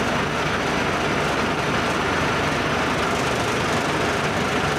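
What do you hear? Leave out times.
Small wheel loader's engine running steadily as it lifts its bucket over a feed hopper.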